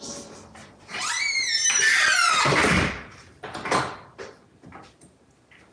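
A high squeak that rises in pitch over about a second and a half, followed by a short clatter and two light knocks.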